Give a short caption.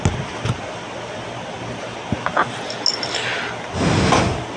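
A few clicks and handling knocks.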